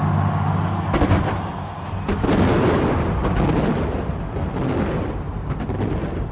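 Fireworks bursting in rapid, overlapping succession: a dense run of booms and cracks with no pause between them.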